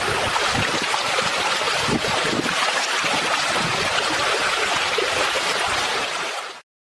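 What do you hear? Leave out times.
Shallow rocky stream rushing over stones.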